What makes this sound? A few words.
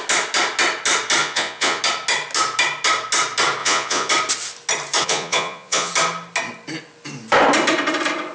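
welder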